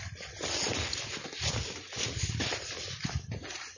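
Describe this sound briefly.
A measuring wheel rolling and footsteps moving over grass and dry leaves, with irregular clicks and rustling.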